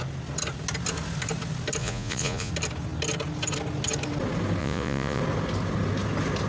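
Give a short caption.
Quick metallic clicks and clinks of a spanner working a bolt on a car's front lower control arm, over a steady low hum.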